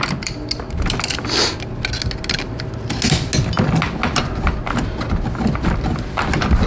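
Irregular clicks and scrapes of pliers squeezing a hose clamp and working it along the joint of a plastic dishwasher drain hose, with a few louder clicks about halfway through.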